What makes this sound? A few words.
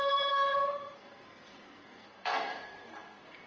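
choir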